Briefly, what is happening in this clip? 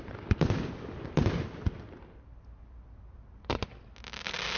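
Fireworks.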